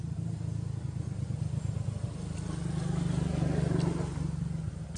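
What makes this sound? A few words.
vehicle engine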